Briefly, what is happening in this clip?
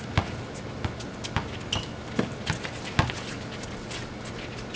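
Basketball dribbled on a concrete driveway.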